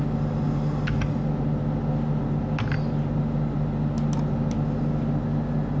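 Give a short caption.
A few sharp clicks of a computer keyboard and mouse, about six in all, some in quick pairs, over a steady low hum.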